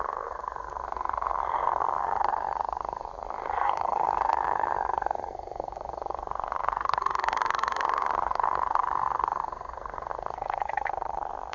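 Chorus of Florida gopher frogs: long calls that swell and fade over two or three seconds each, overlapping one another, played back from a vinyl record.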